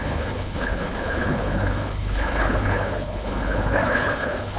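A person breathing audibly close to the microphone, a run of breaths each about a second long.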